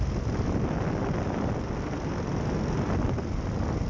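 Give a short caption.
Powered parachute's engine and pusher propeller running steadily in flight, mixed with heavy wind noise.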